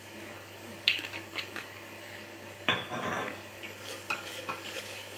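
A wooden spoon stirring thick, simmering egg roast masala in an aluminium pressure cooker, with scattered knocks and scrapes against the pot and a louder scraping stretch about two and a half seconds in. The masala sizzles faintly underneath.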